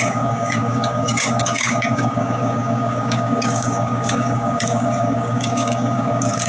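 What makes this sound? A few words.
vegetable peeler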